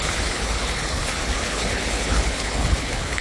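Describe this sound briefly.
Steady hiss of small waves washing over a pebbly, rocky shoreline, with a low wind rumble on the microphone.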